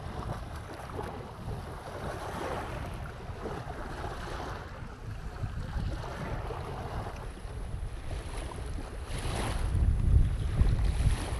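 Wind buffeting the microphone over small waves lapping in the shallows of a lake shore. The gusts grow louder about two-thirds of the way in.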